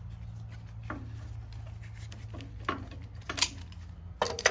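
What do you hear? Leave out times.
Scattered metal clicks and clinks of hand-work on an Allis-Chalmers WD45 tractor's clutch-pedal linkage as the threaded rod is turned to lengthen it.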